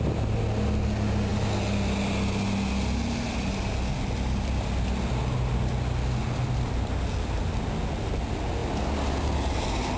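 Steady city street noise: road traffic rumbling, with low engine hum.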